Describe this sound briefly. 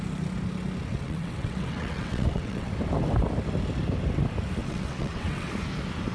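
Road-traffic sound heard from a moving vehicle in city traffic: a steady engine hum under a constant rush of road and wind noise.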